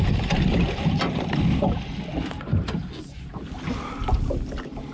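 Water lapping against the hull of a small fishing boat, over a low rumble, with a sharp click about a second in.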